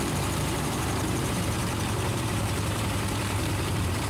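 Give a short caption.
Bristol Hercules 14-cylinder sleeve-valve radial engine and propeller running, very loud.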